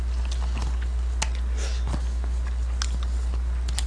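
Eating instant ramen from its foil-lined packet: chopsticks clicking and rustling in the crinkly packet, with chewing, as scattered short clicks and brief crinkles over a steady low hum.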